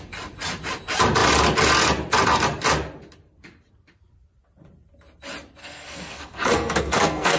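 Cordless drill driving screws into cedar boards: one run of about three seconds, louder in its second half, then a pause and a second run near the end.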